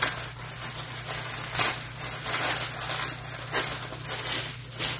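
Thin plastic wrapping being unfolded and opened by hand: irregular crinkling and rustling, with a few sharper crackles spread through.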